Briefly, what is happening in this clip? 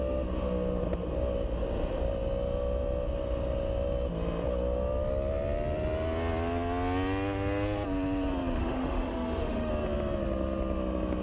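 Onboard sound of a sport motorcycle's inline-four engine at track speed under heavy wind rush, the revs rising and falling through throttle and gear changes.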